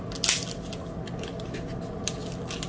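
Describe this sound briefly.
Small plastic handling sounds from diamond-painting supplies.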